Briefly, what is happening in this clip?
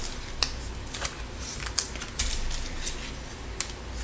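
Trading cards being handled and sorted into stacks on a tabletop: irregular light clicks, flicks and slides of card stock, over a steady low hum.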